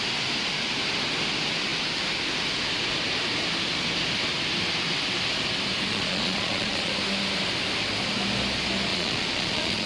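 Steady, loud hiss of factory machinery filling a large processing hall. A low machine hum joins about six seconds in.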